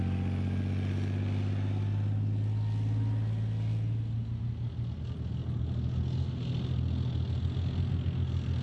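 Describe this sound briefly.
Tracked armoured vehicles, a Leopard 2 tank and a Marder infantry fighting vehicle, driving across sandy ground: heavy diesel engines running hard with track noise.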